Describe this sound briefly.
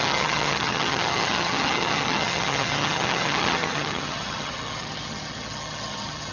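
A John Deere X485 garden tractor's 25 hp liquid-cooled, fuel-injected Kawasaki V-twin runs as the tractor drives about.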